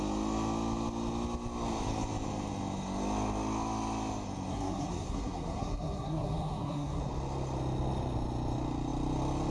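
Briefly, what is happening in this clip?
Off-road vehicle engine running continuously under a rider's throttle. Its pitch rises and falls again and again as the machine speeds up and slows on the trail.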